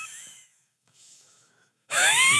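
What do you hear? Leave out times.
A man laughing hard in two long, high-pitched peals.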